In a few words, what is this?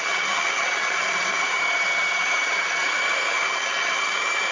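pipe threading machine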